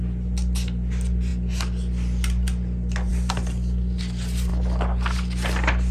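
Paper rustling with light taps and clicks as a sheet on a clipboard is handled and flipped over, the rustle heaviest about four and a half to five and a half seconds in, over a steady low hum.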